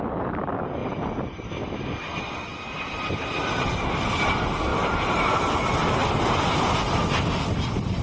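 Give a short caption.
United Airlines Boeing 757 jet engines on final approach with the gear down, passing low: a steady rumble with a high whine.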